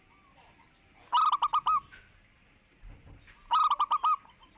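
Zebra dove (perkutut) singing: two phrases, each a quick run of about five short cooing notes.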